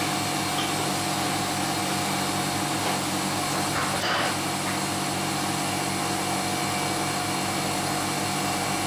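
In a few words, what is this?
frying pan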